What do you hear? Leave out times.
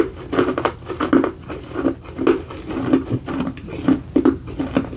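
Close-miked chewing of dry baked edible clay: a steady run of crisp, gritty crunches as the piece is ground between the teeth.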